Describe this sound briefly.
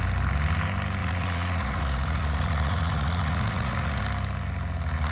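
Farmall 560 tractor engine running steadily under load while pulling a disc plow. Its pitch dips and comes back up a couple of times.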